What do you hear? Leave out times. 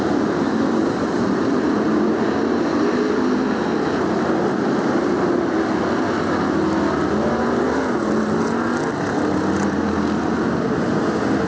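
Several BriSCA F1 stock cars' V8 engines running hard together, many overlapping revs rising and falling as the pack laps the oval.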